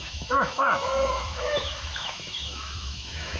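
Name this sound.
rooster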